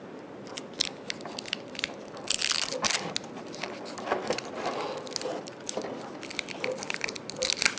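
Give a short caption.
Clear plastic wrapping crinkling and rustling in the hands, with scattered clicks and knocks from handling a plastic action figure close to the microphone. The sounds come in short clusters.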